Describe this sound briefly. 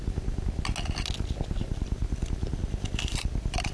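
Fishing line being wrapped by hand around a fishing hook's shank.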